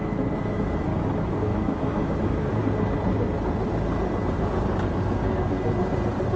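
Helicopter engine and main rotor running steadily, heard from inside the cabin close to the ground.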